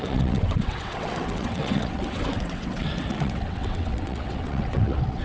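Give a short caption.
Wind buffeting the microphone over water sloshing against a small boat's hull, uneven and gusty.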